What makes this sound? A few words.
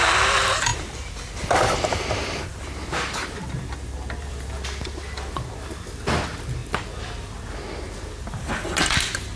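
cordless drill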